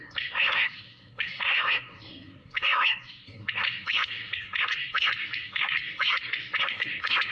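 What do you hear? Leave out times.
Common quail calling: short sharp calls repeated in groups with brief pauses.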